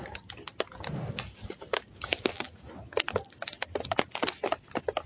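Paper coffee bag crinkling and crunching as it is gripped and handled: a run of irregular sharp crackles.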